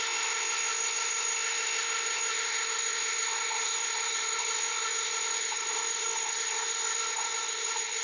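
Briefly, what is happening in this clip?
High-speed rotary tool with a small grinding stone running steadily, a continuous whine, as it grinds the weld built up on the jaws of lineman's pliers to restore their cutting edges. A rougher grinding layer comes and goes under the whine as the stone bears on the metal.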